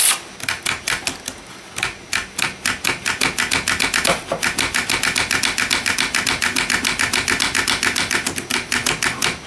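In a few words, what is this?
contact cleaner spray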